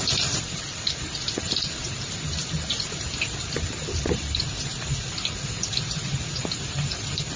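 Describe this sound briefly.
Hot oil crackling and spitting as flour-battered mushroom pieces deep-fry in a wok, a dense run of rapid ticks.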